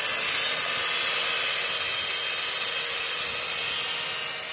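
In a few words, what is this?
power tool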